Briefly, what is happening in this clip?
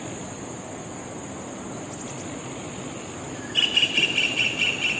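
Steady high-pitched drone of insects.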